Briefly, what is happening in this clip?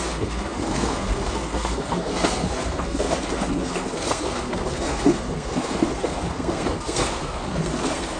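Water rushing and splashing along the pram bow of a small SCAMP sailboat under way, with wind buffeting the microphone as a low rumble.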